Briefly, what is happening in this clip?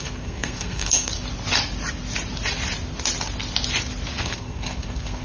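Orange floam slime, slime packed with small foam beads, being stretched and squeezed by hand: a faint crackling and sticky popping, with a few sharper pops.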